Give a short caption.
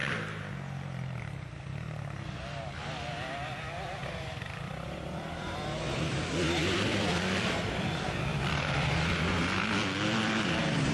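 Motocross dirt bike engines running hard and revving, their pitch rising and falling with the throttle.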